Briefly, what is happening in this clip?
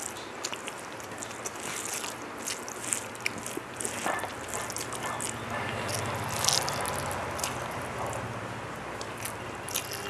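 A person eating rice and curry, close to the microphone: chewing, with scattered small wet clicks and smacks over a steady background hiss.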